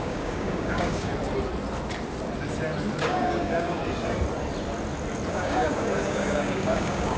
Rue de la Boulangerie, Saint-Denis, France - Intersection of R. du Jambon + R. de la Boulangerie
This recording is one of a series of recording, mapping the changing soundscape around St Denis (Recorded with the on-board microphones of a Tascam DR-40).
25 May, 11:55